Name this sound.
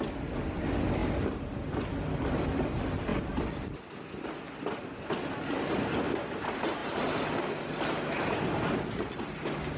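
train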